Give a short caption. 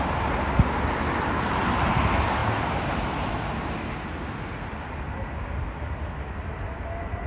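Jet airliner on final approach passing close by.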